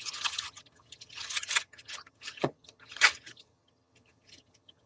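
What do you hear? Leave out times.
Clear plastic bag crinkling and rustling in irregular bursts as it is handled and opened.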